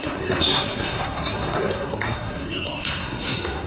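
A table-tennis ball giving a few light, sharp ticks and knocks, roughly one a second, over voices murmuring in the background.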